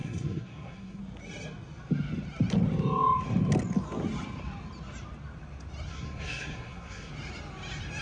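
Outdoor street ambience of indistinct voices from passers-by. Between about two and four seconds in there are several knocks and clicks from a hand-held phone being moved, with a brief high tone about three seconds in.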